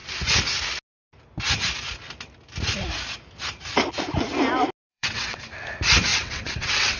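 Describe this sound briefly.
Repeated bouncing on a trampoline.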